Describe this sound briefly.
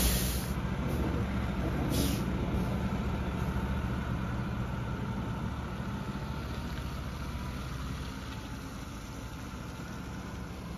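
2010 Pierce Arrow XT fire engine's diesel engine revving up and down while it backs up.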